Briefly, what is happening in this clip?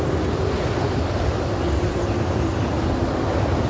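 A steady rushing noise with a low hum that slowly wavers in pitch.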